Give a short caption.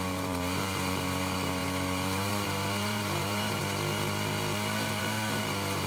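Zomax ZM5603 two-stroke chainsaw, mounted on a rail chainsaw mill, running at high revs while ripping a plank lengthwise through a log.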